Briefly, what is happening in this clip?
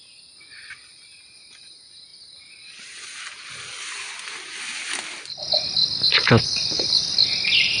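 Steady high-pitched buzzing of insects.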